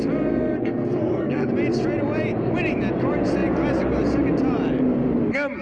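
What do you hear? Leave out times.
A pack of asphalt modified race cars running hard together, their V8 engines making a loud, layered drone whose pitches rise and fall as the cars go through the turn.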